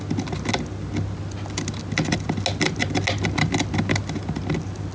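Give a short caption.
Syrian hamster gnawing at the edge of its cheese-shaped chew hideout: irregular sharp clicks and crackles in quick clusters, pausing between runs.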